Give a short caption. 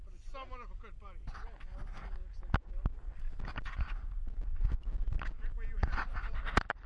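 Indistinct voices of people talking, over a steady low rumble, with scattered short knocks and clicks.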